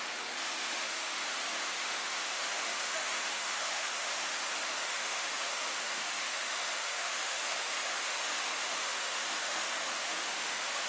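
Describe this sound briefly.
Small waterfall pouring into a rock pool.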